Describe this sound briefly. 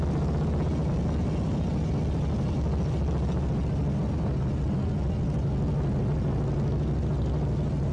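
Motorcycle engine running steadily while riding along, heard loud and close from the bike itself, its low engine tones holding even with no revving or gear changes.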